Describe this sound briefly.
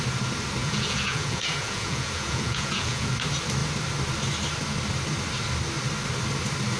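Kitchen knife cutting on a cutting board.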